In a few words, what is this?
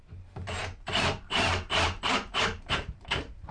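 cordless drill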